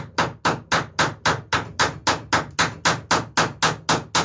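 Hammer peening a rivet in the planking of a wooden lapstrake dory. It is a fast, even run of about twenty sharp blows, close to four a second.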